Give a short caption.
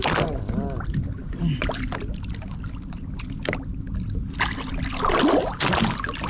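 Knocks and thumps on the deck and hull of a small fishing boat over a steady low hum.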